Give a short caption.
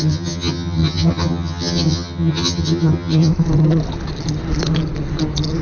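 Wild honeybees buzzing close around the microphone, a steady hum that swells and fades, with scattered sharp clicks and crackles over it.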